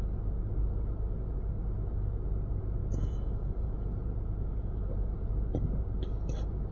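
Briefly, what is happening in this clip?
Steady low rumble of a car heard from inside the cabin.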